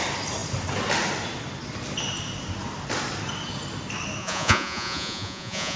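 Squash ball being struck by rackets and slamming off the court walls during a rally: several sharp cracks at irregular gaps, the loudest about three-quarters of the way through, with short high squeaks of court shoes on the wooden floor in between.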